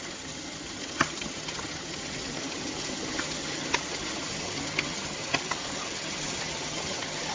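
Egg omelet with waffles frying in a pan, a steady sizzle with scattered small pops and a low steady hum underneath.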